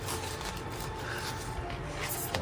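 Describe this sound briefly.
Clear plastic sheets of letter stickers rustling and crinkling faintly as they are flipped through by hand, with a few sharp taps.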